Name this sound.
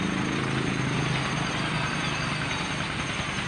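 engine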